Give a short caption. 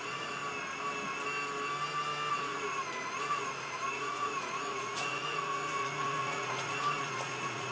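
Portable handheld washing machine's 350-watt electric motor running steadily while it churns clothes in a bucket of water, a high whine that wavers slightly in pitch.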